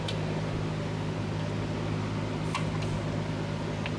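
A steady low hum runs throughout, with a few sharp metal clicks from a hand ratchet snugging down the cylinder head bolts on a Cummins ISX diesel engine.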